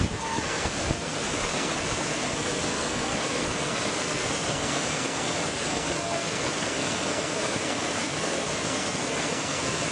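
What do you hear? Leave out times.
Steady rushing of a waterfall, with wind buffeting the microphone.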